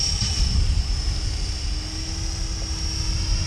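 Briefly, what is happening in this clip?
Class-500 radio-controlled helicopter (T-Rex 500) flying at a distance, heard as a faint steady high-pitched whine from its motor and rotors, with wind rumbling on the microphone.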